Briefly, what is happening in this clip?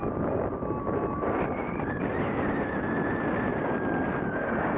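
Wind rushing over the camera's microphone in paraglider flight.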